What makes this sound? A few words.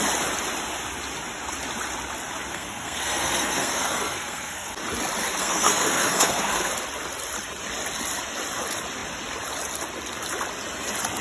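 ocean waves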